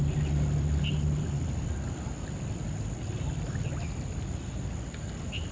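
Riverside ambience: a low rumble that fades out about a second in, a steady high-pitched whine, and two short bird chirps, about half a second in and near the end.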